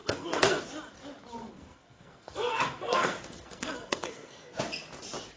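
Punches landing on boxing pads: sharp smacks in quick combinations of two or three, with short gaps between the combinations.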